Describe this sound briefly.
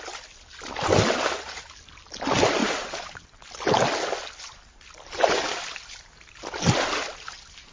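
Water sloshing in a steady rhythm.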